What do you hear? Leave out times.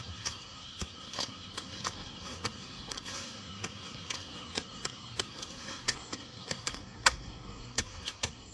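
Irregular sharp strikes of a hand hoe chopping into soil and stones, over a steady high chirring of insects.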